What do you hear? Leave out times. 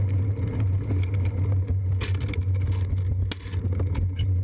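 Steady low rumble of a bicycle riding on wet pavement, picked up through a seat-post-mounted GoPro Hero 2 housing: wind and road vibration.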